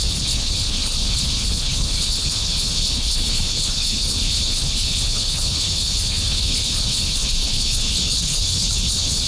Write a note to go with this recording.
Cicadas, sound of birds, Traffic sound, The plane flew through, Phone message sound